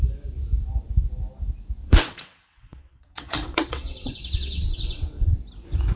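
A single shot from an Anschutz 1761 bolt-action .22 LR rifle firing SK Standard Plus ammunition: one sharp crack about one and a half seconds in, with a brief ringing tail. A few quick clicks follow a second or so later, then a bird chirping in a rapid trill, over a low rumble.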